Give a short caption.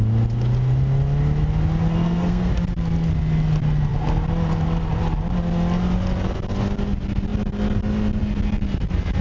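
Sports car engine on an autocross run, heard from inside the open-top cockpit.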